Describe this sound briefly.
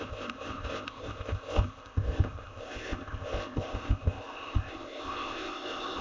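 Motorcycle engine revving up and falling back again and again.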